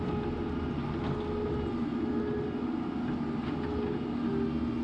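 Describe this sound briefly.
Mini excavator running under load while its bucket digs a trench in root-filled dirt. The engine rumbles steadily under a hydraulic whine that swells and eases as the arm works, with a few short clunks and scrapes from the bucket.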